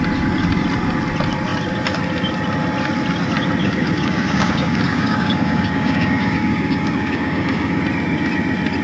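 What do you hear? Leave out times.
Traxxas TRX-4 1/10-scale crawler's stock electric motor and geared drivetrain running steadily as it crawls through brush: a steady low rumble with a thin, constant whine.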